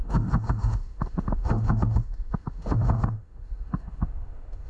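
Airsoft guns firing in rapid bursts: three runs of fast, sharp clicks, each under a second long, over a low thudding, with weaker scattered clicks after them.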